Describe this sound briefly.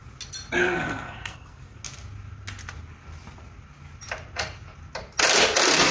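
Clicks and light clinks of tools being handled.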